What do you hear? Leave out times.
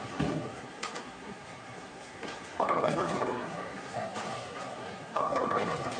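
Bowling alley sounds.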